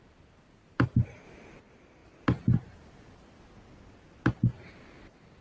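Computer mouse clicking: three pairs of short sharp clicks, about a second and a half to two seconds apart, with near silence between them.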